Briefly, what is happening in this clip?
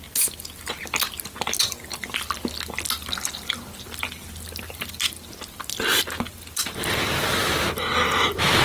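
Close-miked eating of instant ramen noodles.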